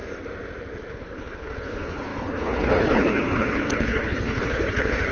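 Suzuki VanVan 125 motorcycle on the move: its single-cylinder engine running under a steady rush of wind noise on the camera microphone, getting louder about two and a half seconds in.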